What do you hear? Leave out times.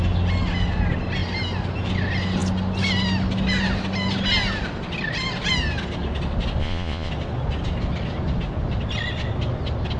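Many birds calling and chattering at once, short repeated high calls overlapping throughout.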